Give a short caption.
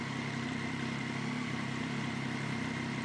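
Triumph Daytona 675 three-cylinder engine breathing through a Jardine aftermarket exhaust. The revs fall back from a blip to a steady idle.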